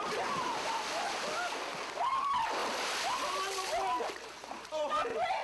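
Water splashing in a backyard swimming pool as someone jumps in, with children's high voices calling and shrieking over it.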